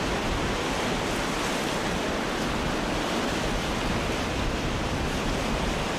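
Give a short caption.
Rough sea at an inlet: waves breaking and washing in a steady rush of noise, with wind on the microphone.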